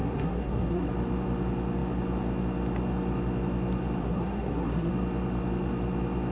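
Steady low electrical hum with a faint hiss over it: background room noise while nothing moves.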